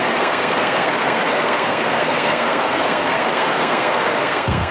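A steady rushing noise holds evenly for about five seconds. Near the end, rapid horse hoofbeats come in.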